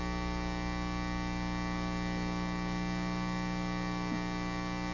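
Steady electrical mains hum with a buzzing edge from the microphone and sound system.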